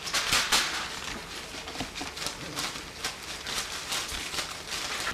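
Paper and cardboard packaging crinkling and crackling as it is handled and pulled apart: many short, sharp rustles at an uneven pace.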